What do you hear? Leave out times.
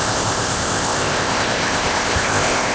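Waterfall rushing.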